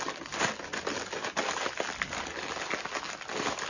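A foil-lined plastic popcorn bag crinkling steadily as it is handled and opened, with many small crackles.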